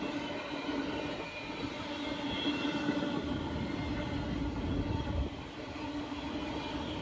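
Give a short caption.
Empty intermodal well cars of a freight train rolling past below, steel wheels rumbling and clattering on the rails, with a steady tone running over the noise.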